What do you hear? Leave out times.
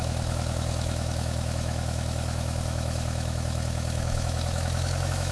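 Airplane taxiing on the ground, its engine running with a steady low drone.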